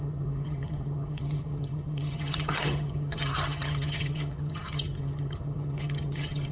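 Marinated raw chicken thighs being lifted from a glass bowl with a fork and laid on a metal baking sheet: soft wet handling noises, with one sharp knock about two and a half seconds in. A steady low hum runs underneath.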